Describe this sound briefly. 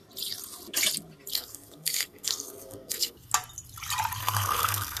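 Water poured from a steel tumbler into a pressure cooker pot: several short splashes.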